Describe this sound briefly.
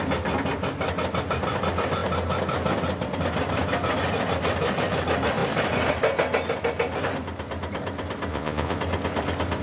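Diesel excavators running at work, with the rapid, steady hammering of a hydraulic rock breaker on a yellow SANY excavator breaking rock, and loose rock clattering as a bucket digs into rubble.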